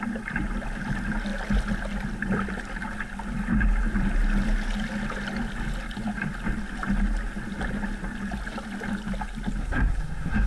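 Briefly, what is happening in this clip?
Water rushing and splashing along the hull of a small Sabot sailing dinghy under way in choppy water, with an uneven low rumble that swells and fades.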